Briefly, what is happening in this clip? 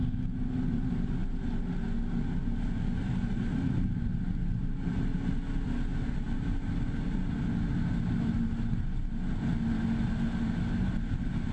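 Mazda2's four-cylinder engine pulling hard on track, its pitch rising and falling with the throttle and corners. Heard from inside the cabin as a steady, loud drone mixed with road noise.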